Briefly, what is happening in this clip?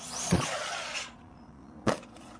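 Radio-controlled cars' motors revving hard, their high pitch climbing and falling with the throttle, in a string of short clips that cut abruptly from one to the next.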